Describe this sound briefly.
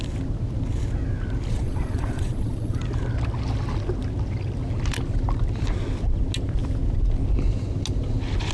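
Low steady rumble of wind and water at a rocky shoreline.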